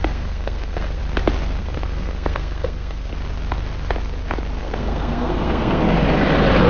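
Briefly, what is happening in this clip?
Worn old film soundtrack: a steady low hum with scattered sharp clicks and crackles.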